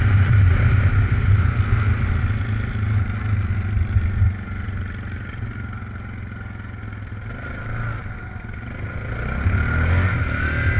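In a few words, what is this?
ATV engine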